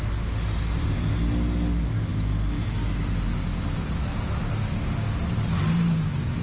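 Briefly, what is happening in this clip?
Car engine and road noise, a steady low rumble.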